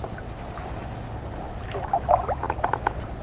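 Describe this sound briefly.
Light handling noise in a kayak: a fishing rod and baitcasting reel being handled.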